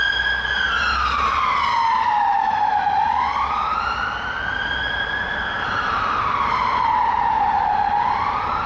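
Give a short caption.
UK police car sirens.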